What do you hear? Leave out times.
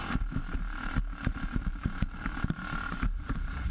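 PGO off-road buggy's engine running under way on a rough dirt track. Constant irregular knocks and rattles of the chassis come through as it jolts over the bumps.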